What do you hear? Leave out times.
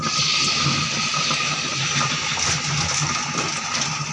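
Battered banana fritter deep-frying in hot oil in a wok.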